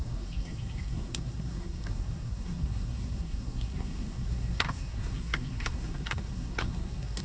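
Sharp, irregular clicks from rod-and-reel tackle as a hooked catfish is reeled in, coming in a run of several clicks about four and a half seconds in, over a steady low hum.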